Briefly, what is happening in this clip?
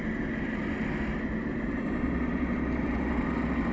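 Self-built 1:8 scale John Deere 9560R hydraulic RC tractor running, its machine whine growing louder as it approaches.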